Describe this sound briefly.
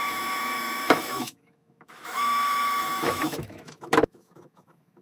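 Power drill driving screws into plywood in short runs.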